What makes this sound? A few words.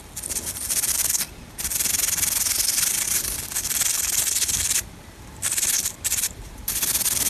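toothbrush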